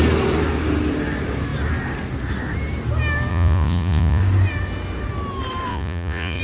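Several kittens mewing in many short, high calls that begin about one and a half seconds in and come several at once, over a low rumble.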